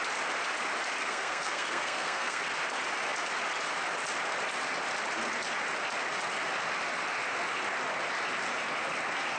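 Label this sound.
audience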